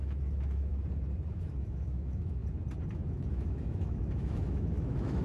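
Steady low cabin rumble of a Boeing 787 rolling on the ground after landing, with a few faint knocks and rattles.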